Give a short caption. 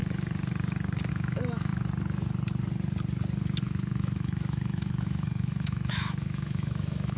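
A motor running with a steady low hum, unchanging throughout.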